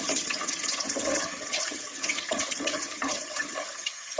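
Oil sizzling and crackling in a pot as mustard seeds, dried red chillies, peanuts and freshly added curry leaves fry, the tempering stage of a dish, while a wooden spatula stirs them. A single knock of the spatula against the pot comes near the end.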